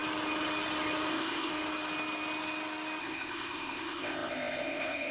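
Electric mixer whisking egg whites, its motor running with a steady hum. Shortly before the end it is switched off, and the pitch falls as it winds down.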